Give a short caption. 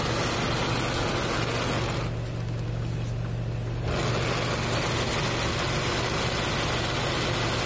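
Rinse water from a Belanger Vector Rapid Wash in-bay automatic car wash spraying onto the car, heard from inside the cabin as a steady hiss over a low hum.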